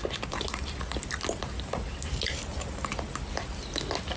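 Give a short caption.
Baby monkey chewing strawberry: a steady run of small, irregular wet clicks.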